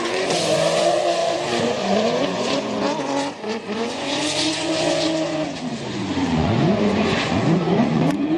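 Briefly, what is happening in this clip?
Two drift cars sliding in tandem: their engines revving up and down over and over with the throttle, over continuous squeal from the spinning rear tyres.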